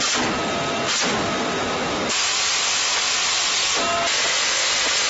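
Steady hiss like radio static. For the first two seconds a faint high tone and a few short bursts of noise sit over it, then it settles into an even hiss.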